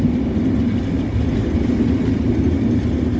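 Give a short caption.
Steam-hauled passenger train running at speed: a rumble from the carriage wheels on the rails.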